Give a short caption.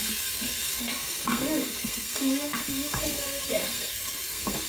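Garlic and green onions sizzling in hot oil in an Instant Pot's stainless steel inner pot on sauté, being browned while a wooden spatula stirs them, clicking and scraping against the pot.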